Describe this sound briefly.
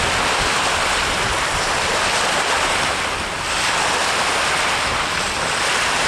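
Small waves washing onto a stony, seaweed-covered shore.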